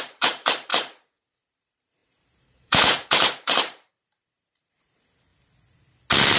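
HK416-style airsoft electric gun with a tappetless cylinder head firing on an 11.1 V battery: four quick single shots, three more about three seconds in, then a continuous full-auto burst near the end. The cyclic rate is around 70 rounds per second.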